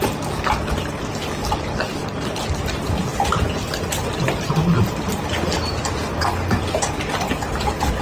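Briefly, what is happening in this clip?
Mastiffs eating raw chicken: wet, sticky chewing and smacking with irregular crunches and clicks, over a low steady hum.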